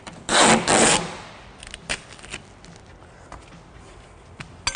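Masking tape ripped off the roll in two quick loud pulls about half a second in, then a few light clicks and taps as the strips are pressed onto the door glass, and a sharp click near the end.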